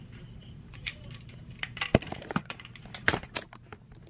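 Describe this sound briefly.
Handling noise.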